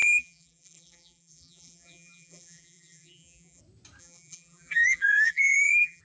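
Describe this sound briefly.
Female white-rumped shama calling.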